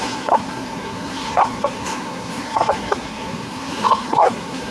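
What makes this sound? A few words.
guinea pig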